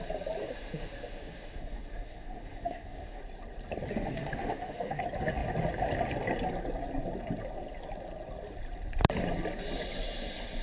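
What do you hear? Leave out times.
Scuba diver breathing through a regulator underwater.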